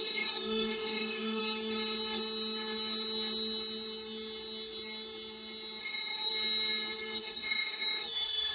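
CNC router spindle running with a steady high-pitched whine as the router mills a wooden serving board.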